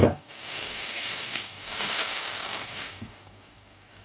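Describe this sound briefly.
Thin clear plastic crinkling and rustling in uneven bursts as it is spread over and tucked around a bowl of dough.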